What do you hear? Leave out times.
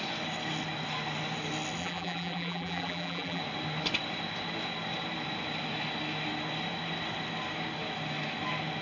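Krones tray loader and shrink-wrapper running.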